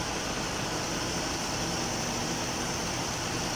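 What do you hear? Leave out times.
Steady hum of a ship's engine-room machinery running.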